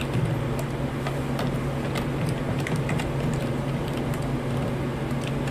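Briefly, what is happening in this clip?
Scattered, irregular computer keyboard keystrokes and clicks over a steady low hum.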